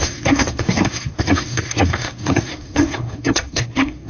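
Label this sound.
knocking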